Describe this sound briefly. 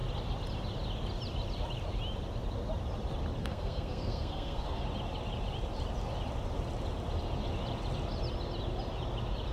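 A dense, unbroken chorus of many short, high chirping animal calls over a low steady rumble.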